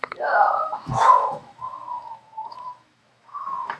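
Indistinct human voice sounds without clear words: a breathy, whispery stretch in the first second and a half, then several short held vocal tones.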